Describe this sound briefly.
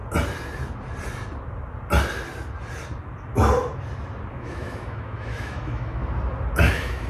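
A man breathing hard through a set of push-ups.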